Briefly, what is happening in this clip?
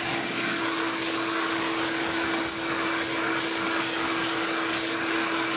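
Vacuum cleaner running steadily with a constant hum as its nozzle sucks dry mouse-nest debris out of a car's HVAC housing and evaporator core.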